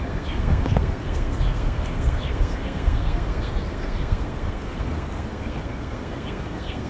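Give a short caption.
Wind buffeting the microphone in a low rumble, while a small bird sings runs of quick, high, down-slurred chirps over it.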